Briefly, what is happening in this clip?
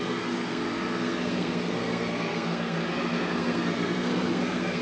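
Montgomery Ward SP8804 upright vacuum cleaner, a rebadged Eureka, running as it is pushed across carpet: a steady motor hum that holds one pitch throughout.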